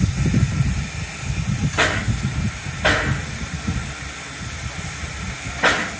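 Narrow-gauge steam locomotive giving four sharp bursts of steam, in two pairs about a second apart, over a steady low rumble.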